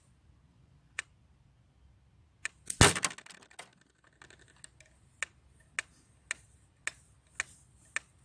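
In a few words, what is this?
metronome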